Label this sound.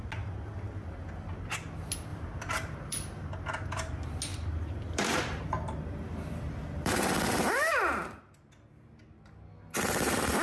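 impact wrench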